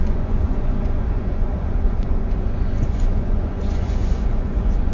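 Steady low rumble of a car's engine and running gear, heard from inside the cabin.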